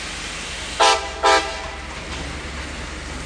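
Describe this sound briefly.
A train horn gives two quick short toots.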